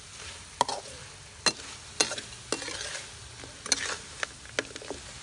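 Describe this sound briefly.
Chicken and lemongrass stir-frying in a large metal wok: a steady sizzle, with frequent irregular scrapes and clanks of a metal spatula against the pan as the meat is tossed.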